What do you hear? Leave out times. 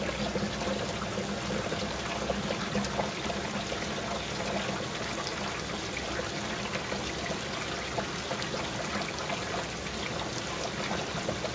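Steady hiss like running or trickling water, with a faint low hum underneath.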